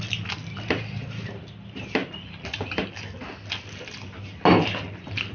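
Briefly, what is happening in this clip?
Scattered light clicks and taps of plates and utensils while people eat.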